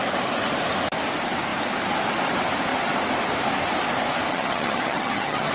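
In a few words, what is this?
stream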